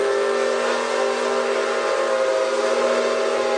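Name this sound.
steam whistle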